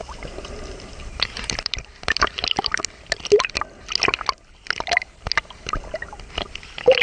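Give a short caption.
Sea water sloshing and slapping against a bobbing camera at the surface, the camera dipping in and out of the water: irregular splashes.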